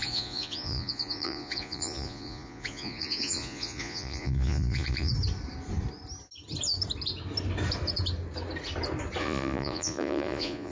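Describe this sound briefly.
European goldfinches chirping and twittering in many quick, high notes.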